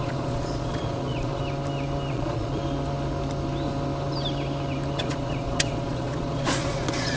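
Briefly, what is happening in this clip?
An electric boat motor runs with a steady hum of several fixed tones, while birds chirp repeatedly.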